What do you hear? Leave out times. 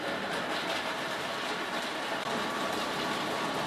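CombiMax 700 food processor running at speed, its blade chopping walnuts with garlic and salt.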